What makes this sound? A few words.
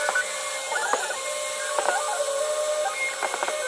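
CNC mill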